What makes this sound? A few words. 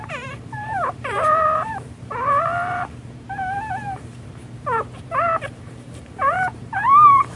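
puppy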